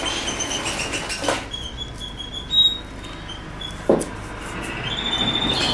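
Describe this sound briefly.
Canary singing in the background: trilling phrases of high, rapidly repeated notes.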